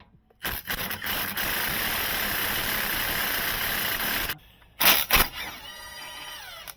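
Milwaukee M18 FUEL cordless compact impact wrench running on a suspension nut for about four seconds, then two short bursts, its motor winding down with a falling whine.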